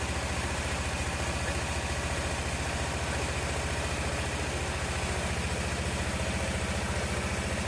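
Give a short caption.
Cub Cadet 1650 garden tractor's 16 hp single-cylinder Kohler engine being started.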